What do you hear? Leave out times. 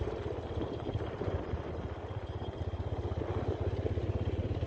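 Quad ATV engine running steadily as the machine is ridden along a rough dirt and gravel trail.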